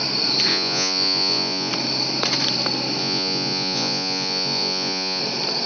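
Crickets chirping in a steady, high-pitched chorus, with a faint low steady hum underneath.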